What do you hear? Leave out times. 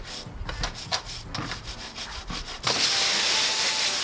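A stiff brush scrubbing degreaser over an engine bay in rapid strokes.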